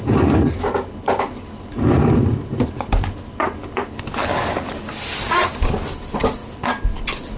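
A cardboard Topps Strata trading-card box being handled and shifted on a desk: soft rustling and scraping, with a few sharp light taps and knocks.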